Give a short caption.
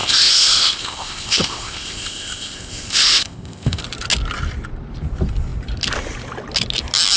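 Fishing reel drag paying out line in three short, loud buzzing bursts, with light clicks in between, as a big hooked blue catfish pulls against it.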